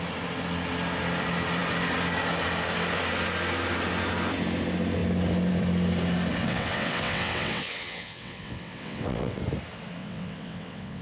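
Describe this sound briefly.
Class 165 diesel multiple unit pulling away from a station platform.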